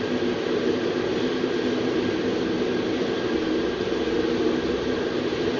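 Steady mechanical drone with an even hiss, without clicks or separate events.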